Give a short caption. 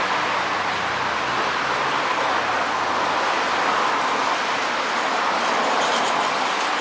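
Steady rush of city street traffic, with no distinct events.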